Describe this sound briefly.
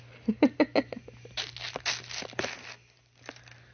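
A dog mouthing and tugging at a plush stuffed toy.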